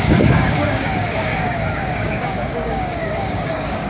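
A siren sounding a quickly repeating falling tone, about two sweeps a second, over a steady background rumble, with voices near the start.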